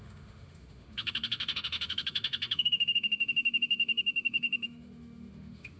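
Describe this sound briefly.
Ashy drongo singing loudly.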